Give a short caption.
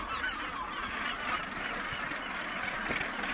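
A huge colony of northern gannets calling, a continuous chorus of harsh, overlapping cries.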